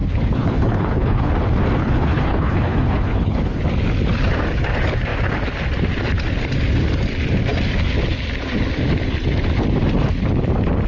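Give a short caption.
Wind buffeting the camera microphone and tyres rumbling on a dirt road as a mountain bike speeds downhill.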